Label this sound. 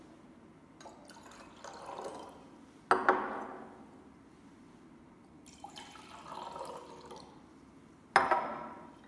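glass beaker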